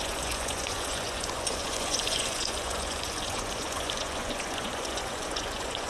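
Steady rush of a shallow river running over stones, with a few faint ticks.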